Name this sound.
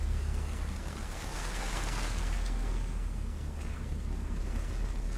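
water splash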